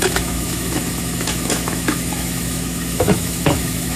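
Grated onion sizzling softly in olive oil in a pot, with several light clicks and taps of glass as a spice jar of red pepper flakes is shaken and put down and an olive-oil bottle is picked up.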